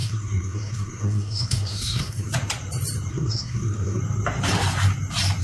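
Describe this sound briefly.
Whole spices (bay leaf, cloves, cinnamon, cardamom) sizzling faintly in melted butter in a nonstick pan, with scattered small pops and crackles over a steady low hum.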